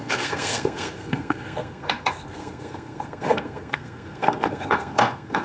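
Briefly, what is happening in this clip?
Handling noise: scattered light clicks, taps and rubs as a 3D-printed plastic jig holding a brass cartridge case is fitted into the metal vise of a small chop saw and the saw head is pressed down by hand.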